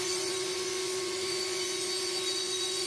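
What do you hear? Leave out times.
Bandsaw running with a steady whine.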